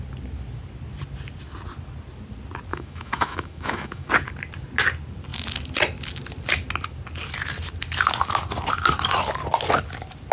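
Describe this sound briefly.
Glossy slime being squeezed, folded and stretched by hand, giving sharp clicks and pops from trapped air. The pops come in clusters.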